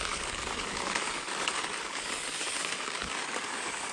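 Steady hiss of heavy rain falling on open ground and wet dirt, with a couple of brief low bumps, one at the start and one about three seconds in.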